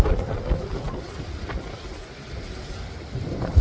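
Wind buffeting the microphone, a low rumbling noise with stronger gusts at the start and just before the end, over the steady wash of a choppy sea.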